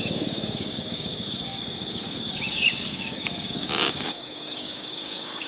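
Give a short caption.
Steady, high-pitched chorus of insects with a rapid pulsing, and a few faint, short bird calls here and there.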